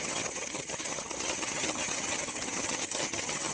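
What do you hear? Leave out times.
Winda Firewheel Fountain ground firework spraying sparks with a steady hiss, broken by three sharp pops.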